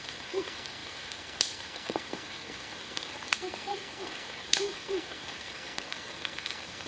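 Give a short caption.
Scattered sharp snaps and cracks, about eight of them, from a wooden stick striking and breaking twigs in dry forest-floor litter, over a steady background hiss.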